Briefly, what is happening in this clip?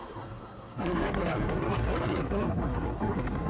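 Wind rumbling on the microphone over a steady high-pitched drone.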